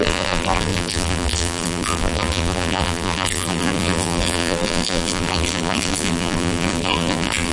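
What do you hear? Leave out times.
A person chewing a mouthful of spicy Korean noodles and chewy tteokbokki rice cakes, with many small, sharp wet mouth clicks.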